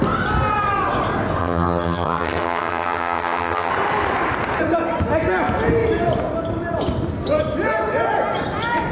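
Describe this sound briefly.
A basketball bouncing on a gym floor amid many overlapping voices, echoing in a large gymnasium.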